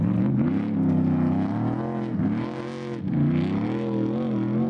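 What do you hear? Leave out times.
Off-road desert race truck's engine revving hard, its pitch rising and falling quickly with the throttle as it races over rough desert track.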